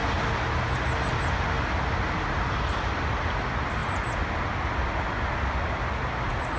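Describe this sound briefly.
Steady outdoor rumble of road traffic, with a few faint, very high chirps now and then.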